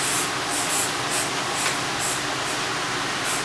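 Fingers scratching through hair, a faint scratching repeated every few tenths of a second over a steady room hiss.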